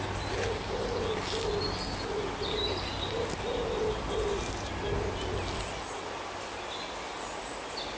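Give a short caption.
Pigeons cooing.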